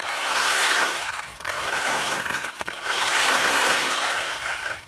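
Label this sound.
skis on snow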